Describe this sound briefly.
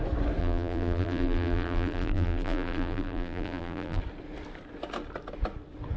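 Mountain bike ridden along a dirt trail: a continuous rumble of the ride, broken by frequent clicks and knocks as the bike goes over bumps.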